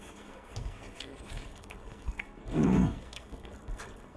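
Mukbang eating sounds close to the microphone: chewing and biting of fried bora fritters with rice, with small clicks of fingers and food on steel plates. About two and a half seconds in comes one brief, louder low sound.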